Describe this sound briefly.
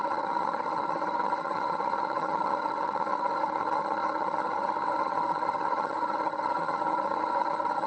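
1938 Bridgeport M-head milling machine's spindle motor running at a steady pitch while a 1/8-inch reamer is fed into a cylinder block.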